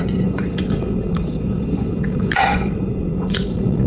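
Close-miked wet mouth clicks and smacks from licking sauce off the fingers after eating wings: a few short sharp sounds, the loudest about two and a half seconds in, over a faint steady low hum.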